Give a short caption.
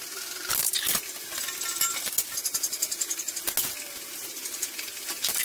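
Screwdriver undoing the screws of a thin sheet-metal cover on a lathe's electrical box: scattered clicks and light metallic knocks.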